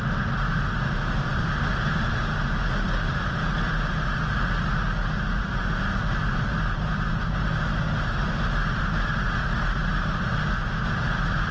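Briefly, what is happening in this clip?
Steady road noise of a car driving at an even speed, heard from inside the car: tyre and engine rumble with a constant hiss and no changes.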